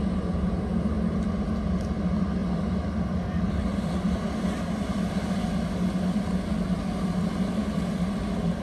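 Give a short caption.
Motor yacht's engines and propellers running at low power as it manoeuvres astern into a berth: a steady drone with a deep hum.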